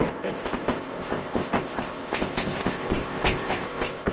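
Streetcar running along street track, its steel wheels clattering over the rail joints in a quick, irregular run of clacks over a steady rumble, louder about three seconds in.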